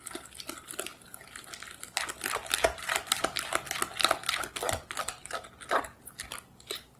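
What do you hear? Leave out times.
Wire balloon whisk beating egg into creamed butter and sugar in a glass bowl.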